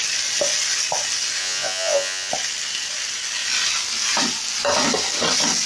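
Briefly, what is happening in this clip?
Hot oil sizzling in a frying pan with green peas and spices as mashed boiled banana is scraped in from a plastic plate with a wooden spatula and stirred. Scattered knocks and scrapes of the spatula.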